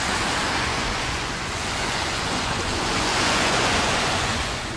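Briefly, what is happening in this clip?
Sea waves breaking and washing onto the beach.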